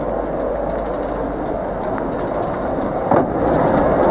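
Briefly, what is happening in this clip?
Small narrow-gauge steam locomotive at rest.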